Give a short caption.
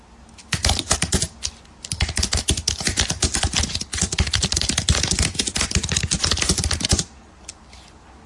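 Fast typing on a computer keyboard.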